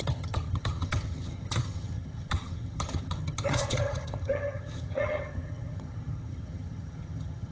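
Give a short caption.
A soccer ball being dribbled by hand on a concrete driveway.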